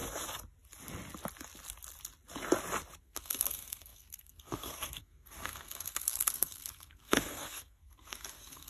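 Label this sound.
slime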